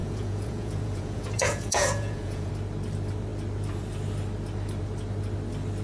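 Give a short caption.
Utensil clinking and tapping against a stainless steel mixing bowl while meat filling is scooped out.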